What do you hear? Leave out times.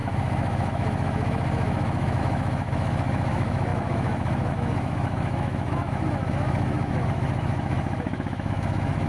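Tracked mini combine harvester running steadily under load as it cuts and threshes standing rice, its engine and working mechanism making an even, continuous drone.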